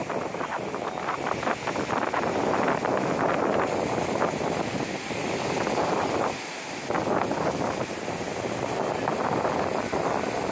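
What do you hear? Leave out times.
Wind buffeting the microphone over the wash of ocean surf.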